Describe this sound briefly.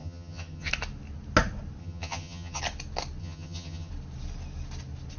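Cardstock being handled and pressed together by hand: scattered light paper ticks and taps.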